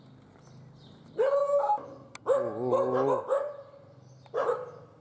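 A dog barking in loud bouts starting about one and a half seconds in; one bark in the middle is drawn out and wavering.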